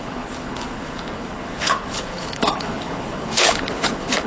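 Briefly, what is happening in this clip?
Long-handled steel shovel digging into stony soil: irregular sharp scrapes and clinks as the blade strikes dirt and stones.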